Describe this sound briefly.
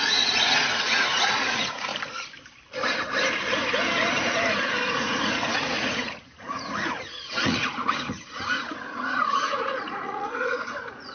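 Electric motor and gearing of a Redcat Gen8 Scout II RC rock crawler whining as it drives through a rocky creek, the pitch rising and falling with throttle and load and dropping out briefly a few times, over the splash and trickle of water around the wheels.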